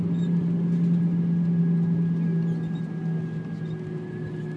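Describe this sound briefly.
Cabin sound of an Airbus A320-214 with CFM56 engines slowing on the runway after touchdown.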